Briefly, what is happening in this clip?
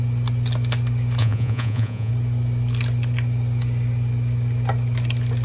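A steady low hum, with scattered light crinkles and scrapes as a spatula scrapes cream cheese off its foil wrapper and into a stainless steel mixer bowl.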